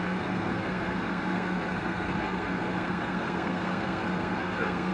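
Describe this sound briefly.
Steady hum of a truck's diesel engine idling.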